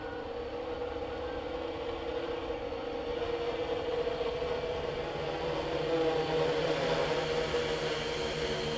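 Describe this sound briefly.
Electric R/C quadcopter built as a Lunar Module model, its motors and propellers buzzing in flight. The buzz grows louder as the craft comes close overhead, and its pitch wavers up and down with throttle changes.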